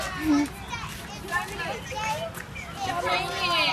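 Several children's high voices chattering and calling out at once, overlapping, with no single voice standing out.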